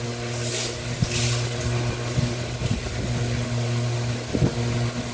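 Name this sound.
hum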